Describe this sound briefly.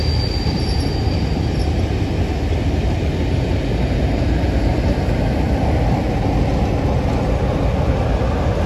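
A rake of passenger coaches and a Class 47 diesel locomotive rolling slowly past over the rails, with a steady low rumble.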